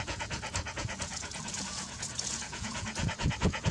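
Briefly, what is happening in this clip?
Dog panting fast and evenly while it works at a burrow hole.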